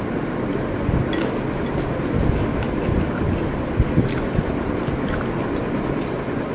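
Raw long beans being chewed, with short crisp crunches scattered through, over a steady low background noise.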